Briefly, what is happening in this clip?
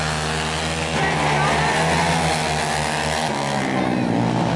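Several racing quads, among them a Honda TRX450R with its single-cylinder four-stroke engine, running flat out around a dirt flat track. The engines rise and fall in pitch again and again as the riders accelerate out of the turns and back off into them, passing in a pack.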